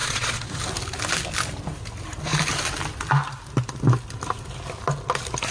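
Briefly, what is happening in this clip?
Asian elephant biting and chewing a coconut: a string of sharp cracks and crunches as the shell gives way.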